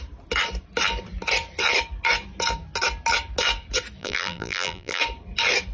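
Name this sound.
mortar and pestle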